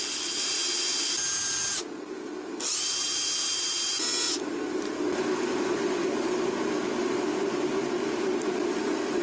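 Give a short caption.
A hacksaw cutting through steel threaded rod in a vise with a few rhythmic strokes.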